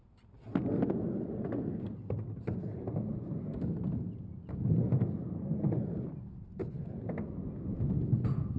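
Skateboard wheels rolling on a mini halfpipe, starting about a second in: a loud rumble that swells and fades as the rider goes back and forth between the ramp walls, with sharp clacks of the board against the ramp.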